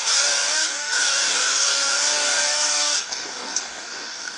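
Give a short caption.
Yamaha Banshee's twin-cylinder two-stroke engine racing laps.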